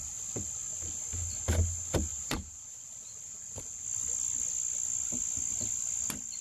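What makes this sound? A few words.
knocks, insects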